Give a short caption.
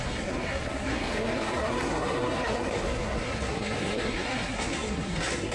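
Narrow-gauge steam locomotive working across a timber trestle, hissing steam from its cylinder drain cocks, with occasional clanks.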